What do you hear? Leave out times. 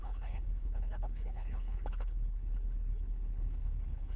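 Steady low rumble of a car's engine and road noise heard inside the cabin.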